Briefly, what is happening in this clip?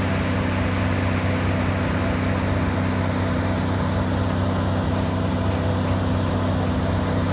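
Rubblemaster RM MXJ1100 mobile jaw crusher running and crushing rock: a loud, steady machine drone with a constant low hum under a dense rattling noise of material going through the crusher and along the conveyor.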